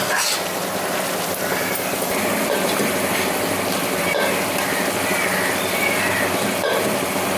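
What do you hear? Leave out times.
Steel spoons scraping and knocking against an aluminium pot while chicken masala and rice are layered for biryani, over a steady sizzling hiss.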